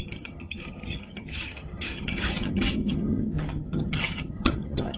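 Socket ratchet clicking in a series of short, irregular rasping strokes as the cylinder head nuts are nipped up.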